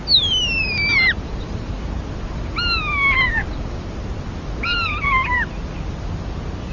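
An animal calling three times: high calls, each falling in pitch over about a second, about two seconds apart.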